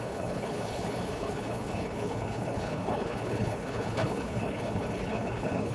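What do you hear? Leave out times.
Gas wok burner running at high flame with a steady rush, while a metal ladle clinks and scrapes against the wok as food is stir-fried.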